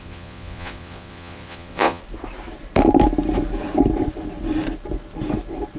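Steel 1-2-3 block being handled: taken from a metal tool-chest drawer and set into the milling vise. There is one sharp metallic click about two seconds in. About a second later come two clunks, then a few seconds of faint ringing rattle.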